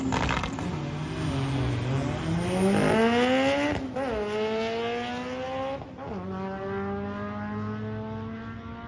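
Drag car popping and crackling on its two-step launch limiter, then launching and accelerating hard down the strip. The engine pitch climbs, drops at two upshifts about four and six seconds in, and fades as the car pulls away.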